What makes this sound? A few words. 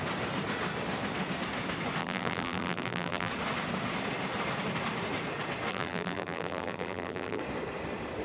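freight train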